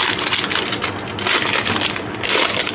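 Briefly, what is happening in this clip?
Crinkling and crackling of a foil-lined plastic candy wrapper as it is twisted open and peeled off a coconut candy ball.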